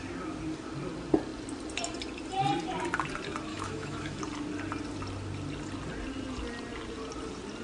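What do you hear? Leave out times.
Hot drink poured from a ceramic teapot into a ceramic mug.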